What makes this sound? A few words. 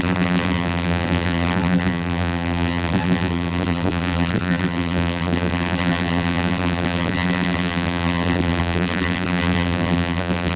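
freight train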